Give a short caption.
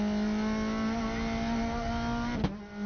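Renault Clio Williams rally car's four-cylinder engine heard from inside the cabin, revving hard at stage pace, its note rising and falling as the car accelerates and slows. The note breaks off briefly several times at gear changes.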